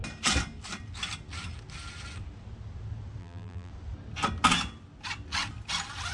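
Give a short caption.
Aerosol spray-paint can spraying in several short hissing bursts, with clicks and knocks from the can being handled between the sprays, as a tractor's exhaust stack is painted.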